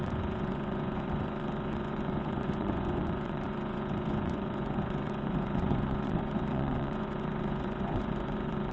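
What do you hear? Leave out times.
Radio-telescope signal played back as audio: a steady drone of many layered tones over static hiss.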